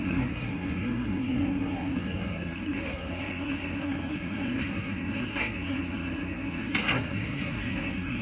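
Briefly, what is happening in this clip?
Cat 320D excavator's diesel engine running steadily under hydraulic load, with the steel bucket scraping and clanking against rocky soil.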